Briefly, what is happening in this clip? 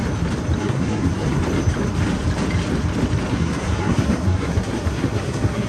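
Jaw crusher crushing stone: a steady, dense clatter of rocks knocking against the steel and against each other as they feed into the jaws, over a low rumble from the machine.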